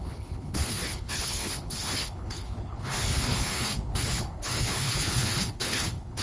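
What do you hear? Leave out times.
Aerosol spray-paint can of gloss black spraying in many short bursts of hiss.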